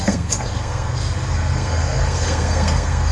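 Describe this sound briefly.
Clinker and ash being scraped and scooped out of a coke forge's metal fire pot.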